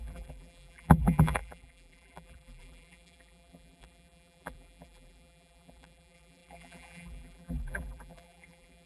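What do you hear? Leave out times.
A hooked fish being fought and brought alongside a plastic kayak. Scattered sharp clicks and knocks come from the rod, reel and hull, with low rumbling bursts as the boat and gear are handled, and there is splashing from the fish at the surface.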